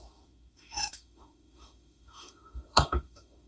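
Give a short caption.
Kitchen knife tapping against a plastic cutting board while cutting peeled hard-boiled eggs: a few sharp clicks.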